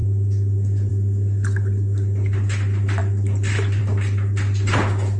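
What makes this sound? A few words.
electric kettle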